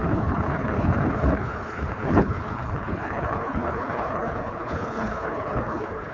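Wind buffeting the microphone while riding an e-bike, with a single sharp knock about two seconds in.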